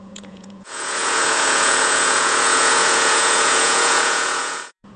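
Handheld power tool running steadily while cutting through a seized lower control arm bolt. It comes up to speed about a second in and cuts off sharply near the end.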